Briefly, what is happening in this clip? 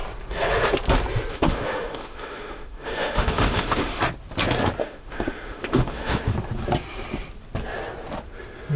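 Someone scrambling over loose rock and debris: irregular knocks, scrapes and crunches of boots and hands on stone.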